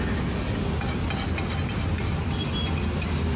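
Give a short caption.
A metal spatula scraping and clicking on a large flat iron griddle as a paste is spread across it.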